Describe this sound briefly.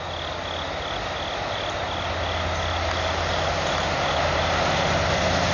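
A diesel-hauled passenger train approaching and passing at speed.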